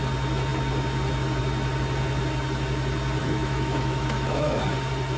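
Steady background hum with a thin high tone and hiss. About four and a half seconds in comes a faint brief rustle as someone settles into the gaming chair.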